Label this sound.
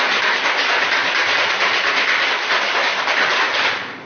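cocktail shaker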